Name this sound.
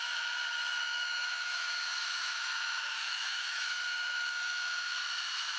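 hair clipper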